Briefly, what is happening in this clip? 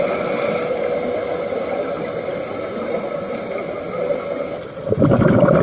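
Underwater sound of a scuba dive: gurgling bubbles from divers' regulators over a steady water hiss.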